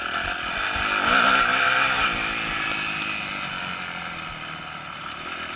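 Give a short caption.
Kawasaki KX250F motocross bike's single-cylinder four-stroke engine under way, the throttle opening and closing.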